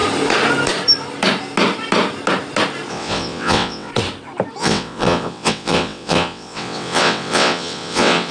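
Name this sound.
hammer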